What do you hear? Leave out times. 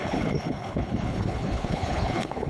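Y class diesel-electric shunting locomotive running steadily, its engine note held at an even pitch.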